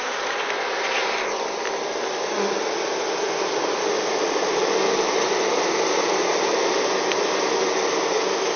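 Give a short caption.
Honeybee swarm buzzing around a hive as it moves into the box.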